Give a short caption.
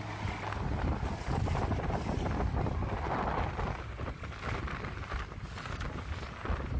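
Small motorboat under way through choppy water: engine running under a wash of water splashing against the hull, with wind buffeting the microphone.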